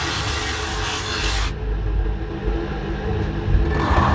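A steel brake shoe is ground against a bench grinder's abrasive wheel, giving a loud, even hiss that cuts off abruptly about one and a half seconds in as the shoe is lifted away. Afterwards it is quieter, and near the end a steady whine sets in.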